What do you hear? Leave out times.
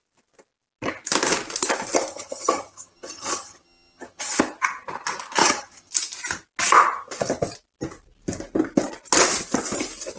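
Plastic shrink wrap on trading-card boxes being slit with a blade and torn off.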